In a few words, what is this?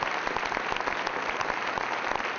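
audience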